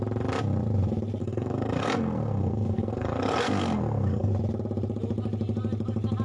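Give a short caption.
Suzuki Raider 150 single-cylinder four-stroke engine, fitted with a 28 mm UMA carburettor, idling steadily through an aftermarket AUN exhaust.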